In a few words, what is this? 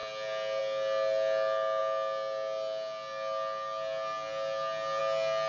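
siren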